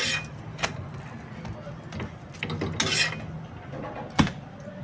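A utensil scraping and knocking against a black tawa as a cooked paratha is lifted off it: two short scrapes, one near the start and one about three seconds in, and two sharp knocks, one just under a second in and one a little past four seconds.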